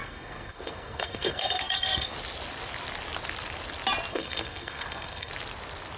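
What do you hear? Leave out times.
Water boiling in a camp pot over a fire.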